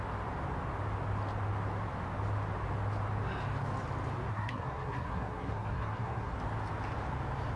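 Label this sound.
ambience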